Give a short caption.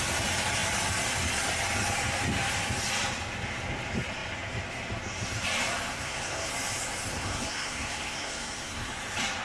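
Narrow-gauge steam locomotive hissing steadily as it moves slowly forward.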